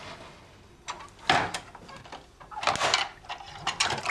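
Kitchen clatter: several separate knocks and bumps of crockery and utensils being handled on a worktop, with a cluster of clatters near the middle.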